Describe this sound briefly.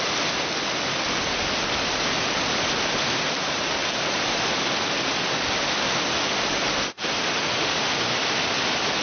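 Mountain stream rushing over rocks.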